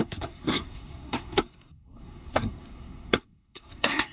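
A handful of sharp taps and clicks, irregularly spaced, with a quick flurry near the end: hand-tool work on the concrete roof tiles and the lead flashing at the base of a stove vent.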